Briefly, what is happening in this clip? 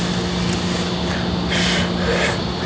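Short, faint breaths and exhales of a strongman straining with an Atlas stone held in his lap, over a steady low hum.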